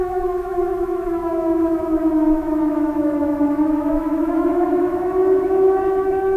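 A steady droning tone with a stack of overtones sags slowly in pitch through the first half and glides back up to its starting pitch near the end.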